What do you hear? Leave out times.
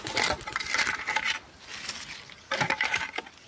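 Hand hoe chopping and scraping into loose garden soil.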